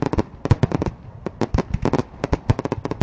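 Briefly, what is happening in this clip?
Aerial firework shells bursting.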